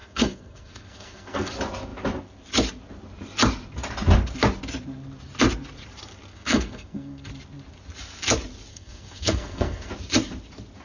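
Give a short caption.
Kitchen knife chopping through a Japanese long green onion (negi) onto a plastic cutting board.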